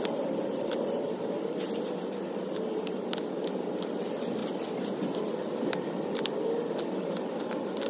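Gloved hands working through dry bark mulch and grass, with scattered crackles and scrapes over a steady hum.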